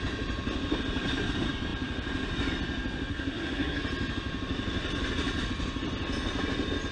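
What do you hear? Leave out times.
Freight train of tank cars rolling past a level crossing, a steady rumble and clatter of wheels on the rails, with a Honda CRF250L's single-cylinder engine idling and a steady high ringing tone.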